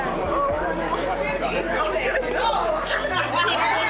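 Indistinct chatter of voices talking, with a low steady hum underneath that steps up in pitch about three seconds in.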